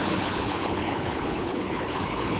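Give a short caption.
Road traffic on a busy multi-lane city street: cars and trucks passing steadily.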